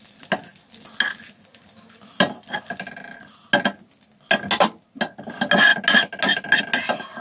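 Metal tongs and then a spoon clicking and scraping against a nonstick frying pan while fried stuffed banana peppers and leftover egg bits are lifted out. Separate clicks come first, and denser scraping follows from about five seconds in.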